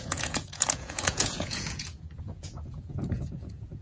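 Foil wrapper of a baseball card pack crinkling and crackling as it is torn open and peeled off the cards, for about two seconds. It then gives way to faint ticks of the card stack being handled.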